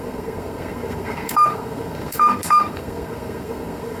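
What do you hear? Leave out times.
Key beeps from an AnyTone 5888UV III mobile transceiver as its menu settings are stepped through: about a dozen short, identical high beeps, irregularly spaced and some in quick pairs or runs, over a faint steady hum.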